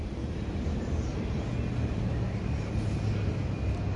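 Hyundai Rotem electric multiple-unit train running slowly alongside the platform, a steady low hum of motors and wheels that grows a little louder about a second in.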